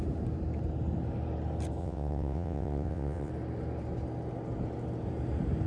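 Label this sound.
engine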